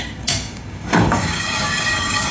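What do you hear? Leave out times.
A wooden spatula scraping and tapping a few times across a dry steel pan as whole coriander seeds are stirred while being dry-roasted.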